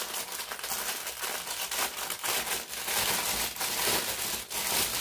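Clear plastic bag crinkling and rustling as hands handle it, in irregular scrunches, with a short pause a little before the end.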